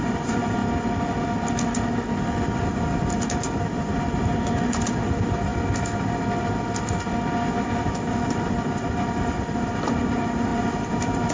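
Scattered keystrokes on a laptop keyboard as AutoCAD commands are typed: single taps and short clusters of two or three, over a steady hum with several held tones.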